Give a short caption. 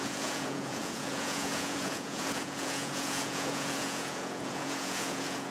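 Small boat's motor running steadily under way, with wind buffeting the microphone and water rushing past the hull.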